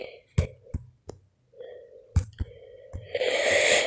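Irregular taps and clicks of typing on a phone's touchscreen keyboard. Near the end comes a louder, short rush of hiss lasting about a second.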